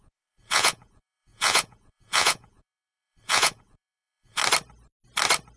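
Camera shutter clicks, about seven in a row at roughly one a second, each a quick double click, with dead silence between them.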